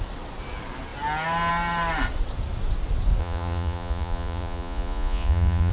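A cow moos once, a single call of about a second, starting a little over half a second in. Wind rumbles on the microphone and grows much stronger near the end.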